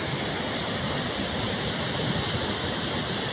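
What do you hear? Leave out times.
River floodwater rushing steadily through a dam weir, a continuous even rush of water from a river in flood.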